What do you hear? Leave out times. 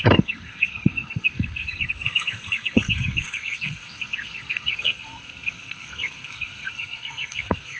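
Grey francolin (teetar) chicks calling in long runs of quick, high chirps.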